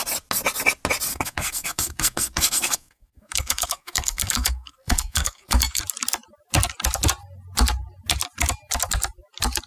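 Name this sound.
keyboard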